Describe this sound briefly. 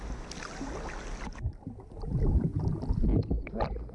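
Sea water sloshing and splashing against a camera held at the water surface, with wind buffeting the microphone.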